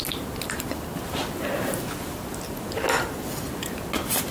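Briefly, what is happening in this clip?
Wooden chopsticks and a wooden spoon working through a bowl of saucy cheese noodles: scattered light clicks and wet squishes.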